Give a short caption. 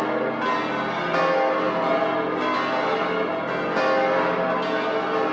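The church bells of Munich's Frauenkirche ringing together in a full peal, with many overlapping strikes and a steady swell of ringing tones. The peal is rung ahead of the requiem Mass.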